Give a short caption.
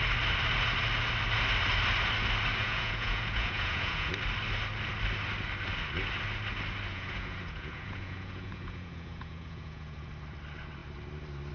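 Wind rushing past a helmet-mounted camera as a motorcycle cruises, its engine running at a steady pitch underneath.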